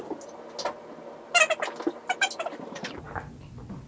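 A dog nosing at small metal tins on a foam mat: a scatter of light clicks, scuffles and quick sniffs, busiest around two seconds in.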